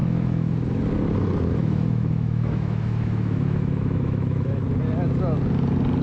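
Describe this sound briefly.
Honda Grom's small single-cylinder engine running while riding in city traffic, its pitch rising and falling with throttle and gear changes, over steady wind and road rumble.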